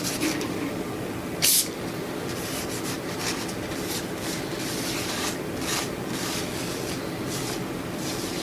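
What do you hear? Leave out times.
Blue paper shop towel scrubbing over the front face of an LS 5.3L engine block in a run of uneven wiping strokes, cleaning the front-cover mating surface so the gasket will seal.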